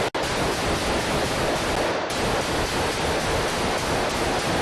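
Loud, steady static hiss covering the whole audio track, like an overloaded or masked body-camera recording. It cuts out for an instant about a third of a second in.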